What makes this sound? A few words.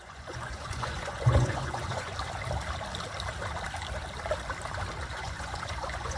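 stream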